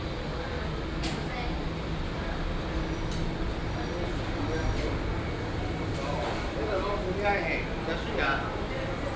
大雅公有市場, Taichung City - Public retail market
walking in the Public retail market, Binaural recordings, Sony PCM D100+ Soundman OKM II
Taichung City, Taiwan, 24 September 2017